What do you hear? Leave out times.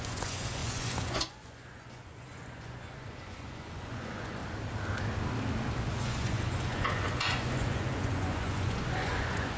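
Hiss and sizzle from a charcoal barrel smoker as butter-rubbed chicken halves are hung over the hot coals, with a few sharp clicks.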